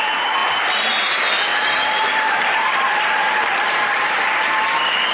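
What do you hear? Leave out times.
Audience applauding steadily, with a few high whistles over the clapping.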